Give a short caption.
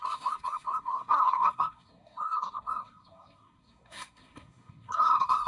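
Zebra doves (perkutut) singing.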